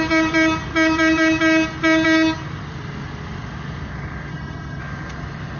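A vehicle horn sounding a quick run of about nine short toots over three seconds, the last one longest. Heavy diesel engines run steadily underneath and continue after the horn stops.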